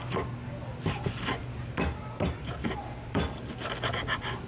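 A cleaver chopping through pig ear onto a thick wooden chopping block: several sharp, irregularly spaced chops.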